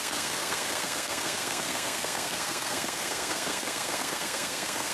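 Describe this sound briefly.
Steady rain falling on broad garden leaves and foliage, an even patter with no breaks.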